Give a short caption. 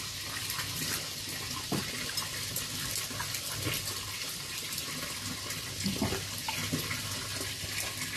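Steady hiss of running water in the background, with a few faint clicks of fingers and plates as people eat rice by hand.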